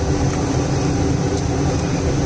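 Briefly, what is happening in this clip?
Steady, loud drone of a motor with a low hum, unchanging throughout.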